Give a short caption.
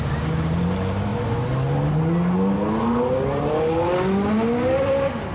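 Sports-car engines idling and pulling away.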